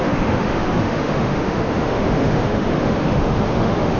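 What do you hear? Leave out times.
Ocean surf breaking on a sandy beach.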